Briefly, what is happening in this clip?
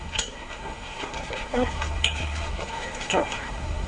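A person making pained huffing, grunting breaths from the burn of hot-sauce-spiced food.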